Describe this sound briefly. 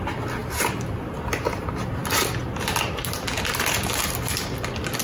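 Small clear plastic parts bag crinkling and rustling as it is handled and opened.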